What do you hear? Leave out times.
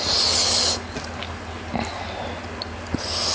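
Close-up eating sounds from a meal eaten by hand: scattered soft clicks of chewing and of fingers picking at the food on the plate.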